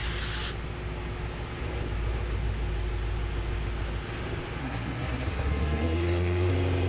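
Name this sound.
car engine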